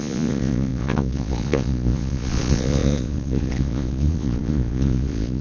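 A boat's motor running steadily with a low hum, with wind rumbling on the microphone and a brief rush of hiss about halfway through.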